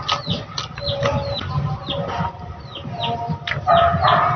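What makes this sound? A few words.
chicken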